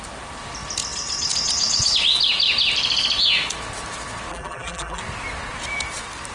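A songbird sings one phrase of about three seconds: a fast high trill, then a run of quicker, lower sliding notes. Faint clicks of a knife cutting into a fresh rowan stick come through now and then.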